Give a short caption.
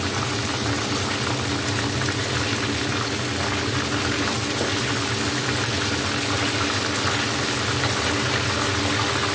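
Breaded chicken wings frying in a pan of hot oil, the oil sizzling steadily over a low, steady hum.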